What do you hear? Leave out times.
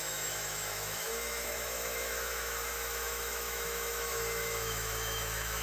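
Small benchtop belt grinder running steadily, with a steel knife blank ground against the belt. The tone shifts a few times as the pressure changes.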